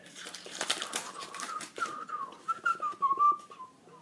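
Foil booster-pack wrapper crinkling as it is handled and torn, then a person whistling a short wavering tune for about two seconds.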